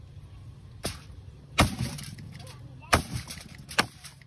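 Knife chopping through jerk chicken onto a wooden board: about five sharp chops at uneven spacing, the second and third the loudest.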